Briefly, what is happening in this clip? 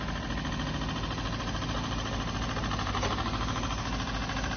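Diesel engine of a Case 648 compact backhoe running steadily with a fast low chugging while the backhoe arm is worked.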